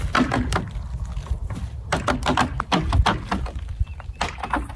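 Spring-steel wiggle wire being worked out of a high tunnel's aluminium channel lock: irregular clicking, several clicks a second, thinning out in the middle.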